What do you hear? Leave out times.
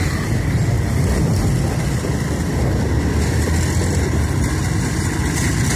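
GEU-40 diesel-electric locomotive running under power as it hauls a departing express train, with a steady low rumble.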